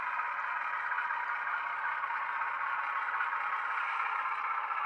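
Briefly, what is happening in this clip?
Model diesel locomotive's DCC sound decoder playing a steady ALCO diesel engine sound through small onboard speakers as the model runs.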